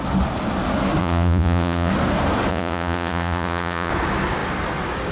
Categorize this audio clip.
Sound effects > Vehicles